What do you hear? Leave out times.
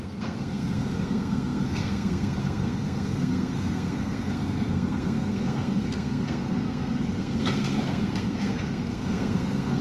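Demolition excavator working: the diesel engine drones steadily under load, while irregular clanks and crashes come from the attachment breaking and dropping building debris.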